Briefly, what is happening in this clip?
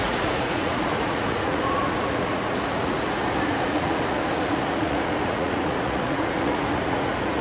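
Thalys high-speed trainset moving slowly out of the station, its electric running gear giving a steady hum and rumble.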